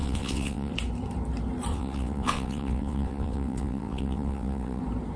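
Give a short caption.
Close-up chewing and crunching of crispy fried chicken, with many small crackles and mouth smacks as he bites and picks meat off the bone. It sits over a steady low hum.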